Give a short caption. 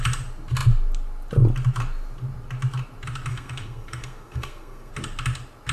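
Typing on a computer keyboard: quick, irregular runs of keystrokes.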